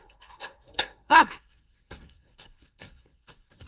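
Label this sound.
man shouting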